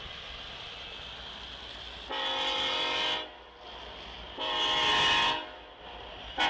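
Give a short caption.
Diesel locomotive's multi-chime air horn blowing two long blasts and a short one.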